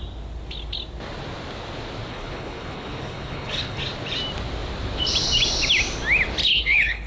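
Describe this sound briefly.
Several songbirds singing and calling: many short rising and falling whistled notes, with a few higher buzzy notes now and then.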